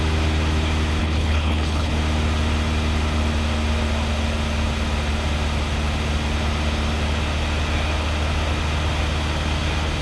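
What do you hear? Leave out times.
Single-engine light airplane's piston engine and propeller droning steadily in cruise, heard from inside the cockpit.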